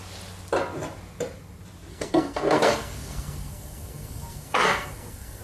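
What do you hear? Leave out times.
Table knife working against an old metal tin as its lid is pried open: a series of short metallic clicks, knocks and scrapes.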